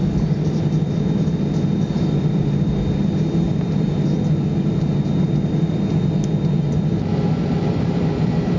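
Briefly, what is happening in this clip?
Steady cabin noise of an Airbus A320-214 taxiing: a low hum of the CFM56 engines and air system.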